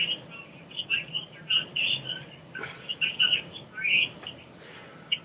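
Small birds chirping repeatedly in short high chirps, over a steady low hum.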